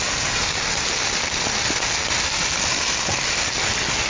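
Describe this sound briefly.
Chunks of meat and red onion halves sizzling in hot fat in a black steel frying pan, a steady high hiss with scattered sharp pops.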